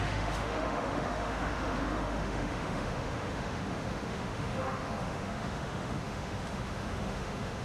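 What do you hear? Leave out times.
Outdoor street ambience: steady road traffic noise.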